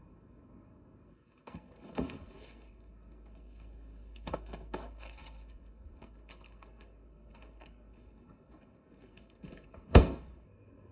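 Refrigerator door pulled open with a thud about one and a half seconds in, followed by a low hum with rustling and light clicks as things are handled in the door shelves, then the door shut with a loud thump near the end.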